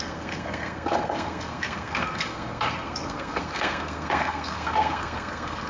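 The last of the automatic transmission fluid dripping from the open pan drain hole into a catch container: irregular single drops landing with short plinks, about one a second, over a faint low hum.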